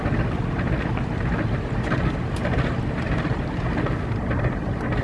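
Diesel locomotive engine running with a steady low rumble as the locomotive reverses along the track, with wind buffeting the microphone.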